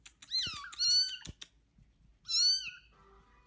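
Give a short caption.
Kittens meowing.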